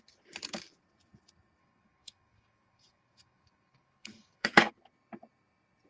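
Small clicks and scrapes of fingers handling a metal rebuildable atomizer deck and its thin kanthal coil wire, with a brief rustle about half a second in and a sharper, louder click about four and a half seconds in.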